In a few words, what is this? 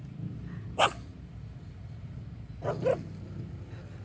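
dog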